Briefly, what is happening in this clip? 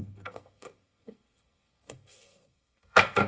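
Clear plastic shrink-wrap on a cardboard product box being torn open and peeled off.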